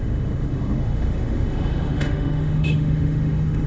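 Mercedes-Benz car driving slowly, its engine and tyre rumble heard from inside the cabin with a steady hum. A sharp click about one and a half seconds in and a short high chirp about a second later.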